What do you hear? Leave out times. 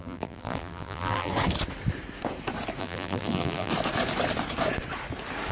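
Clear plastic packing tape on a cardboard box being slit with a scalpel and pulled off: irregular crackling and tearing with scattered sharp clicks.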